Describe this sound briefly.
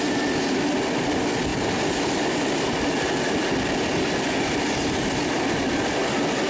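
Steam-hauled train under way, heard from on board: steady running noise and wheel clatter.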